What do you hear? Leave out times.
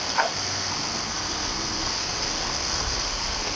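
Steady high-pitched chirring of insects, even throughout, with a few faint clicks.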